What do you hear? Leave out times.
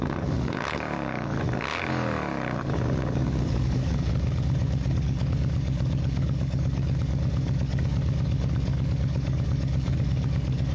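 2009 Harley-Davidson CVO Road Glide's Screaming Eagle Twin Cam 110 V-twin running through a CFR exhaust with a Fullsac X-pipe.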